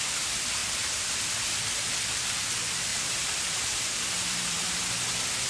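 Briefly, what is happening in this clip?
Flowing river water making a steady, even rushing hiss.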